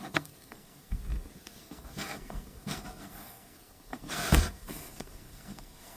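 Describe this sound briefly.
Scratching and rubbing on a cardboard box in short irregular bouts.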